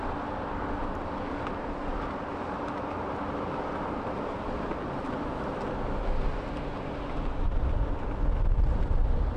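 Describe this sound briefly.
A Cupra Born electric hatchback pulling away hard from a standstill for a 0–100 km/h run, heard from outside.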